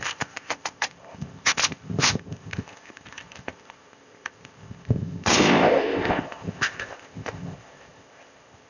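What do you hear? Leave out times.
AK-pattern rifle firing single shots.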